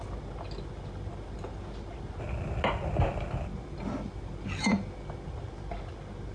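A metal spoon clicking against a glass dish while scooping a soft pudding: two sharp clicks, about two and a half and four and a half seconds in, over a quiet background.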